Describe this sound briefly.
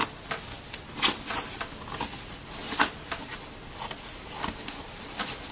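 Scissors snipping slowly through the quilted nylon shell and padding of a puffer coat, with crinkly rustling of the nylon between cuts.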